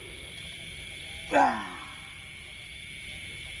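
Steady, shrill chorus of crickets and other night insects. About one and a half seconds in comes one loud, short cry that falls in pitch.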